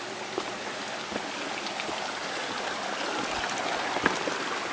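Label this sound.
stream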